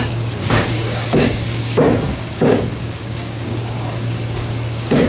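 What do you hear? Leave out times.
Big kitchen knife chopping crosswise through a large Japanese Spanish mackerel, each stroke a sharp knock as the blade goes through the fish to the cutting board.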